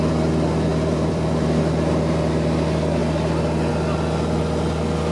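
Steady drone of a single-engine light aircraft's engine and propeller, heard inside the cabin in flight.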